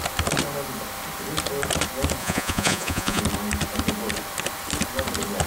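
Typing on a computer keyboard: faint, irregular key clicks in quick runs with short pauses between words.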